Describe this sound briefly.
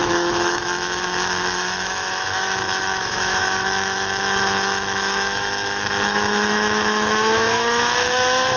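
A race car engine starts up abruptly and runs, its pitch creeping upward in a few steps over most of half a minute.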